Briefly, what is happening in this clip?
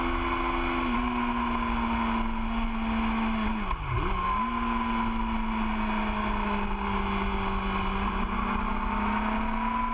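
A 2013 Yamaha YZF-R6's 599 cc inline-four engine running at steady road speed, its pitch rising and easing gently through the curves.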